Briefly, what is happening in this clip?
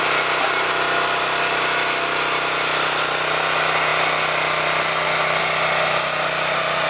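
Small petrol engine of a Gripo 260GX vertical hydraulic log splitter running steadily, driving the splitter's hydraulic pump.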